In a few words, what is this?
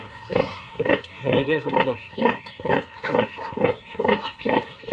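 pig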